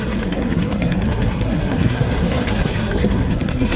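Small outboard motor running steadily at trolling speed. Near the end, a short splash as a hooked calico bass is lifted out of the water.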